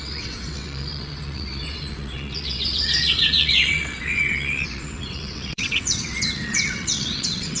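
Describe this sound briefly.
Songbirds singing: repeated rapid high trills and short chirps, over a faint low hum.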